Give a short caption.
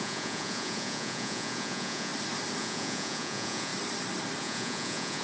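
Oxy-fuel cutting torch running steadily as it cuts through steel plate: a continuous, even hiss.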